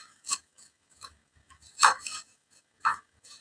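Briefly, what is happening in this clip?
A bully kutta dog chewing chicken from its bowl.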